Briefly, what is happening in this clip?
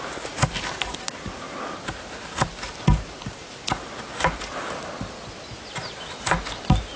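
Knife blade cutting into a wooden pole.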